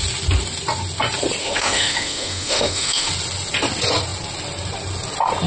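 A metal spatula scrapes and knocks in a kadai as fried boiled chickpeas (chana) are stirred and scooped out, with scattered clicks over a steady hiss of sizzling oil. A sharper metal knock comes near the end.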